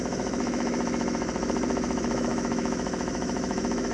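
A small boat's engine running steadily at low speed, an even, unbroken hum.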